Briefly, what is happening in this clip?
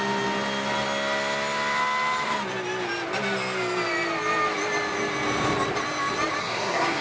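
Porsche 992 GT3 Cup race car's naturally aspirated 4.0-litre flat-six, heard from inside the cockpit at high revs on a flat-out lap.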